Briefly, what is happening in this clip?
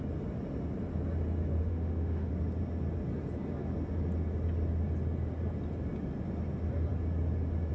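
Steady drone of a jet airliner's cabin in flight: engine and airflow noise as an even, low rumble.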